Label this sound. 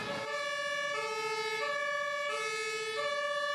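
siren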